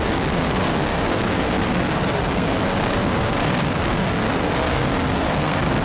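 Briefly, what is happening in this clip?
Fisher Celebrity biplane in flight: its engine running steadily, mixed with heavy wind rush over the wing-mounted camera. The sound is loud and even, with no change in pitch or power.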